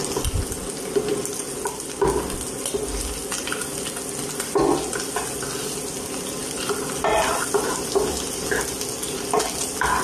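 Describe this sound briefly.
Dried anchovies sizzling in hot oil in a nonstick frying pan, a steady hiss, while a wooden spatula stirs them, with scattered sharp knocks and clicks against the pan.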